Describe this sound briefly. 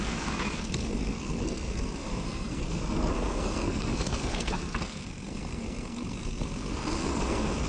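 Mountain bike descending a dirt singletrack.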